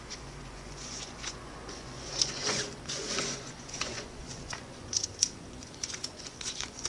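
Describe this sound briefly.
Thin plastic protective wrap on a new smartphone crinkling as it is handled, mixed with paper leaflets rustling. It comes as an irregular string of short crackles all the way through.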